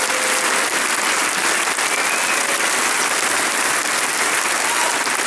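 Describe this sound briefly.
Large congregation applauding steadily for a long stretch.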